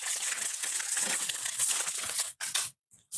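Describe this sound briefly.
Foil wrapper of a 2018 Stadium Club baseball card pack crinkling and tearing as it is ripped open by hand.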